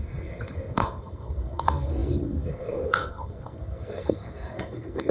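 Animal crackers being crunched and chewed close to the microphone, a faint crackle broken by three sharp clicks about a half, one and a half and two and a half seconds in.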